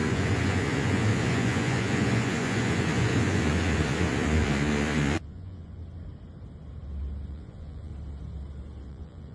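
Roar of a muddy flash-flood torrent surging down a street. About five and a half seconds in it cuts abruptly to a quieter, deeper rumble of the rushing floodwater.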